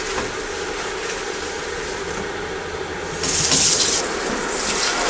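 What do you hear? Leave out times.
Water pouring and splashing into a stainless steel kitchen sink as the sink is washed and sanitized. It runs in several stretches.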